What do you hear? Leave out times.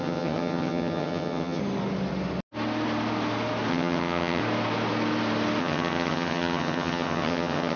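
John Deere tractor engine running.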